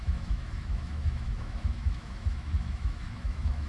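Wind buffeting the microphone: an uneven low rumble with irregular thumps, over a faint steady hiss.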